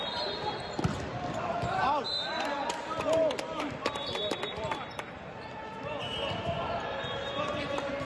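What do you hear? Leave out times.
Indoor volleyball play in a large echoing gym: players shouting and calling to each other, sneakers squeaking on the court floor, and the thuds of the ball being hit and landing.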